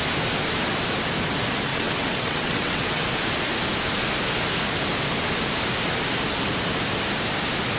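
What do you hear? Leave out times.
Stereo white noise, a loud, steady, even hiss that never changes: the Ganzfeld stimulus that floods hearing with uniform, featureless sound.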